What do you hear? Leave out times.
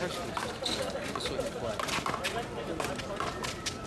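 A one-wall handball rally: sharp, irregularly spaced smacks as the small rubber ball is struck by gloved hands and rebounds off the concrete wall and court, over faint background voices.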